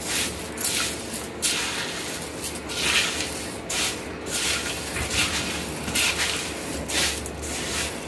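Spatula stirring crisp roasted poha flakes, peanuts, coconut slices and curry leaves in a steel bowl: a dry rustling and scraping that comes in repeated strokes, about one a second.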